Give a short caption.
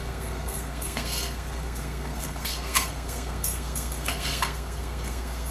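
Scattered light ticks and taps: a knife cutting fried fish fillets into chunks on a cutting board, and a small dog's claws on the wooden floor, over a low steady hum.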